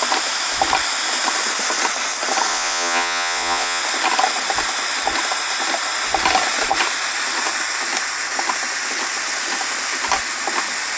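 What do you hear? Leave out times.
Homemade tin-can Stirling engine running slowly on the heat of a torch: its crank, rods and diaphragm give irregular clicks and rattles over the steady hiss of the torch flame.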